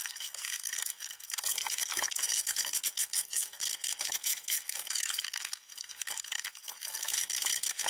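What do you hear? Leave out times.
Hand plane shaving the edge of a small wooden cabinet door.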